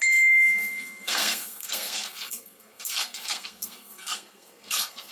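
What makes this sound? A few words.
perfume bottle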